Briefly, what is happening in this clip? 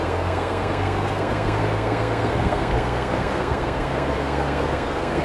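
River water rushing steadily over stones in shallows.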